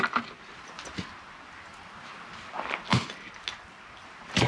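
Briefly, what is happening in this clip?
A 1¼-pound hatchet splitting firewood into kindling.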